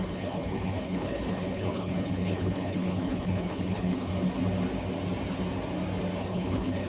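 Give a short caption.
Crematorium furnace burner and blower running steadily: a constant rushing noise with a low hum underneath.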